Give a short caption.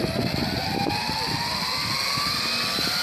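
GAUI X7 electric RC helicopter spooling up on the ground.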